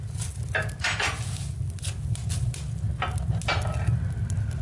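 Twigs and leaves burning in a wood stove's firebox, crackling and hissing with irregular sharp pops over a steady low rumble.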